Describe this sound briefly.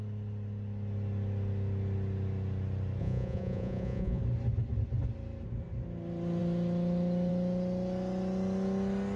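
The turbocharged 3.5-litre V6 of an Infiniti G35, heard from inside the cabin. It cruises steadily.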